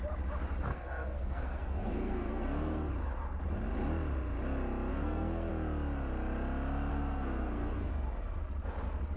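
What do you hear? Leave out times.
KTM 890 Adventure motorcycle's parallel-twin engine being revved up and down as the rider works the throttle on a muddy trail, its pitch rising and falling again and again, with a steady low rumble and wind hiss underneath.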